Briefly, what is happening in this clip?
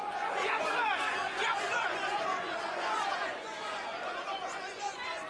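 Boxing crowd in a large hall, many voices shouting and calling out at once in a steady, overlapping din.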